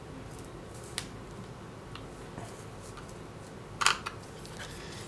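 A few light clicks and one sharper click about three and a half seconds in, from a small Phillips screwdriver working the stubborn screws of a laptop SSD caddy, over a low steady room hum.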